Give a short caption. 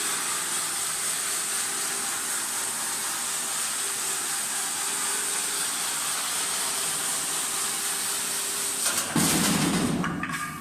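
Automatic wood spindle sanding machine running: electric motors and a belt-driven abrasive flap wheel spinning, with a steady whir and high hiss.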